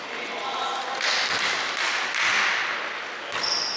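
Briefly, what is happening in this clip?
Basketball dribbled on a hardwood gym floor.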